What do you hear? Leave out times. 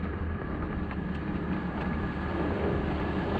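Tracked skid steer's engine running steadily under load while its grader attachment's blade scrapes and rolls loose gravel, a loud, even drone.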